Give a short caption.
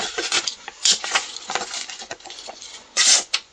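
Victorinox Ranger 78 M Grip multitool pocket knife handled: a string of sharp clicks and rubbing sounds.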